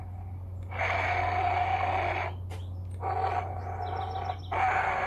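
Playmates Godzilla vs Kong Mega Kong figure's built-in sound feature playing recorded Kong roars through its small speaker: three roars in a row, each a second or more long, with short gaps between them. A steady low hum runs underneath.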